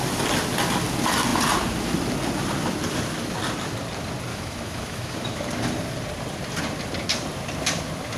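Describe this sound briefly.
Mitsubishi Colt Diesel light truck's diesel engine running at low speed as the truck creeps along a wet, muddy, rutted road.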